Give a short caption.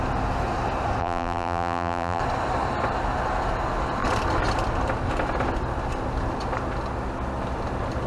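Steady engine and road noise inside a motorhome's cab as it drives through town.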